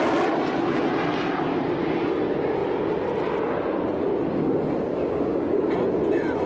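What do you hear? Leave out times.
KAI T-50B Golden Eagle jet trainers flying a low aerobatic display, their single turbofan engines running loud and continuous. The noise swells and fades as they pass.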